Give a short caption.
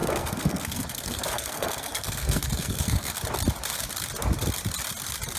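Ground fountain firework spraying sparks: a steady hiss with dense, fine crackling, over irregular low rumbles.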